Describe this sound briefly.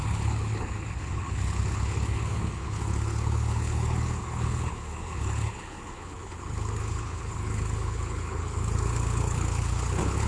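Swaraj diesel tractor engines running hard, the revs surging up and down as a tractor stuck in mud is pulled out.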